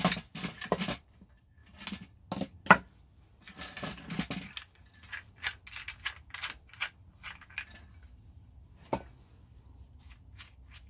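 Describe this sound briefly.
Scattered metal clicks, clinks and scrapes from a screwdriver and gloved hands taking apart a cast-aluminum security floodlight fixture.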